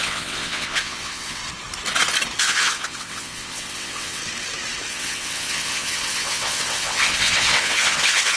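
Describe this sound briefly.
Battery-powered Plarail toy trains running on plastic track: a steady gear-motor whir with the rattle of plastic wheels over the track joints.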